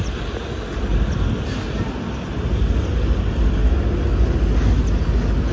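Wind buffeting the microphone: a steady low rumble that grows a little louder about two and a half seconds in.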